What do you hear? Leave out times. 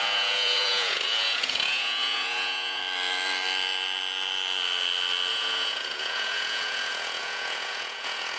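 Minibike's small engine revving as it pulls away, its pitch rising and falling with the throttle. The engine note fades steadily as the bike rides off.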